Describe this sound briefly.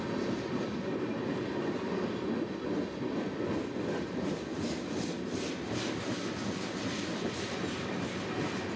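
CN freight train of tank cars and open-top hopper cars rolling past: a steady rumble of steel wheels with the clickety-clack of wheels over rail joints.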